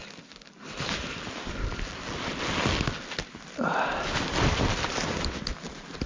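Rustling and crunching in wet snow as a fallen skier moves to get back up, with a few short knocks.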